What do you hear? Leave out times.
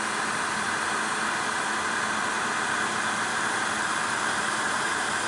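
CNC milling machine's spindle running steadily, a loud even whir, as its small cutter traces a curved outline through a sheet of wood veneer.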